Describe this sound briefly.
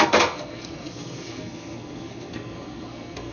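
Plastic tubing and fittings being handled with gloved hands.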